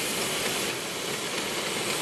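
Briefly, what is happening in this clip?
Miniature steam train passing: the locomotive and its coaches rolling by on the track with a steady rumble of wheels on rail and some steam hiss.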